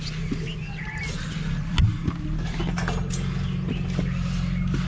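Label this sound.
footsteps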